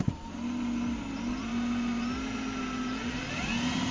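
Cordless drill running under load, boring a pilot hole down through a van's thin sheet-metal floor. The motor whine starts with a couple of clicks and rises in pitch about three-quarters of the way through.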